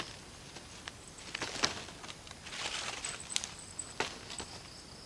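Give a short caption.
Dry leaves crunching and dry sticks snapping and knocking as firewood is gathered from the forest floor: irregular sharp cracks with rustling between them.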